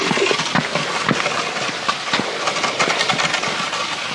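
Footsteps on a dirt trail, with a wooden walking stick knocking and scraping along the ground: light, irregular taps and knocks at an uneven pace.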